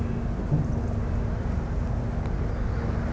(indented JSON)
{
  "title": "Poses, France - Poses sluice",
  "date": "2016-09-20 09:30:00",
  "description": "Boat going out the sluice. A very funny thing : the boat on the satelitte view is the one recorded ! You can recognize it with the colors, it's the Swiss Sapphire.",
  "latitude": "49.31",
  "longitude": "1.24",
  "altitude": "13",
  "timezone": "Europe/Paris"
}